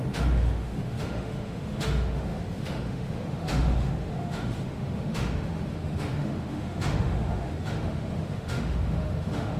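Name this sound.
factory machine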